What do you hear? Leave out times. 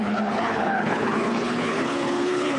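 Renault Clio Super1600 rally car's 1.6-litre four-cylinder engine revving hard, its pitch climbing and falling back several times as it is driven through tight corners.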